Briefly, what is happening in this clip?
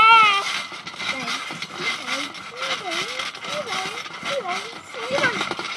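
Toddlers babbling and squealing while being bounced on a trampoline, over a constant run of small clicks and knocks from the trampoline.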